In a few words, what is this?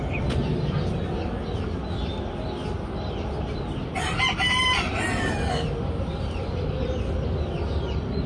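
rooster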